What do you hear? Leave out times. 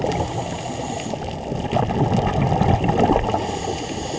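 A scuba diver breathing through a regulator underwater. A short hiss on each inhale alternates with a longer bubbling exhale.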